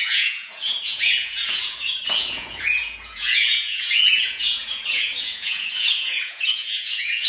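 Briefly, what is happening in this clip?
Cockatiels calling: a dense run of short, overlapping rising chirps and squawks.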